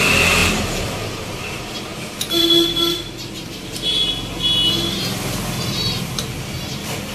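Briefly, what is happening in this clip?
Road traffic going by.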